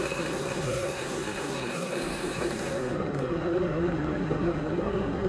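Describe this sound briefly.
Heavy machinery engine running steadily.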